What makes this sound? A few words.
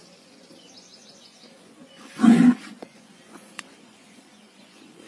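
bull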